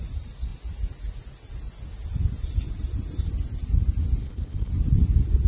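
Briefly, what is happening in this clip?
Wind buffeting the microphone in uneven gusts over a steady high hiss.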